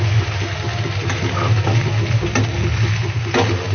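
Macaroni and onions sizzling in hot oil in a metal karahi as a spatula stirs them, with about four light clinks of the spatula against the pan, roughly a second apart.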